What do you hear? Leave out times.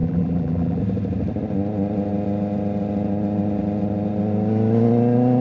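Kawasaki Ninja ZX-4RR's inline-four engine through an SC Project exhaust, ridden through the gears.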